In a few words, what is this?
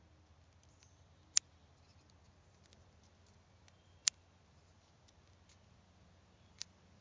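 clothespin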